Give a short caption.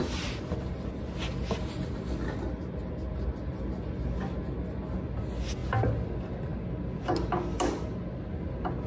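Pliers and a screwdriver clicking and scraping against a Tecumseh OHV engine's carburetor and linkage as it is bolted back on. The sounds are a scattering of light metal clicks and knocks.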